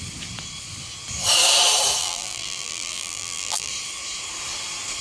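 Forceful hissing exhalation of Sanchin kata breathing in Goju-ryu karate: a loud burst about one and a half seconds in that tails off within a second. About two seconds later comes a single sharp smack, a hand striking the bare body.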